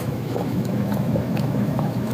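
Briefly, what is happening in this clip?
An Old English bulldog chewing a Busy Bone dog chew: faint, irregular gnawing with scattered crunching clicks.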